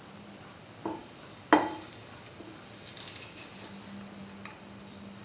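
Spatula knocking and scraping on a metal frying pan holding a film of ghee: a few sharp taps, the loudest about one and a half seconds in, then a short scrape around three seconds in.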